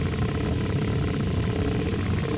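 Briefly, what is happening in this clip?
Gorenoise track.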